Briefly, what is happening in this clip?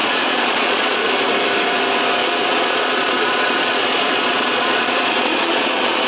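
Large gantry machine's spindle driving a cutter across a metal plate under flowing coolant: a steady, loud machining noise with several steady tones over a hiss.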